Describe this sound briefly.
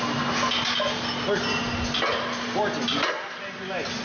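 Metal weight-training equipment clanking.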